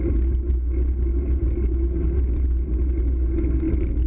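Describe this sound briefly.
Steady rumble of wind buffeting and tyre-on-pavement noise picked up by a camera mounted on a moving bicycle.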